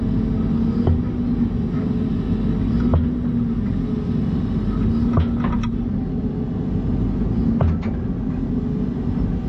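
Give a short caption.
Volvo excavator engine working hard under hydraulic load, its note dipping and rising, while a heavy concrete block is slammed down onto a steel pier to drive it.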